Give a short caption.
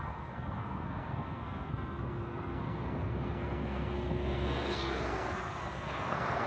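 Road noise from a moving bicycle on a highway shoulder: wind on the microphone and motor traffic.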